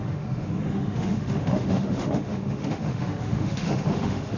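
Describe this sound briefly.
A small steel roller coaster's train running along its track, heard from on board: a steady, loud wheel rumble with constant clatter and rattling.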